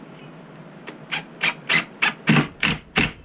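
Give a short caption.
Orange one-handed bar clamp being tightened with repeated squeezes of its trigger handle.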